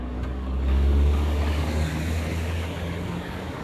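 A car driving past, its engine rumble swelling to loudest about a second in, then slowly fading as it moves away.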